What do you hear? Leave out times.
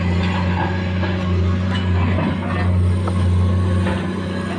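Heavy diesel engine running at a steady low hum.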